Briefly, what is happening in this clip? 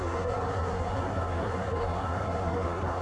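SRT QSY-class diesel-electric locomotive idling at standstill: a steady low, pulsing engine hum with constant whining tones.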